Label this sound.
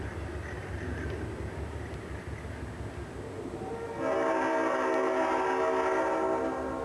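train horn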